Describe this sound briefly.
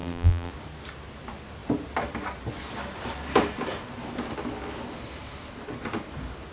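Scattered handling sounds: light wooden knocks, taps and a few sharp clicks.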